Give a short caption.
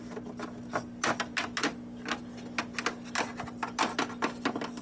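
Small plastic toy figurines tapping and clicking against a plastic dollhouse floor as they are hopped along by hand, in irregular clusters of sharp taps, over a steady low hum.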